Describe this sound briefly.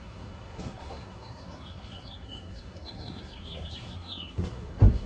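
Small wild songbird chirping in a quick string of short, high notes.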